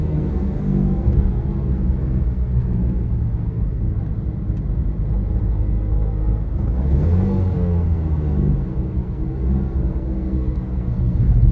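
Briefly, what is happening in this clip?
Alfa Romeo Alfetta engine heard from inside the cabin while driving, with gear changes.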